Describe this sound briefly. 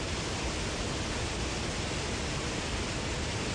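Rushing water at a river's spring source: a loud, steady, unbroken rush.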